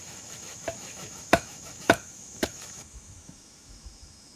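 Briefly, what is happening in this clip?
Sharp wooden knocks of a stick striking the back of a machete blade to split wood (batoning), about six strikes.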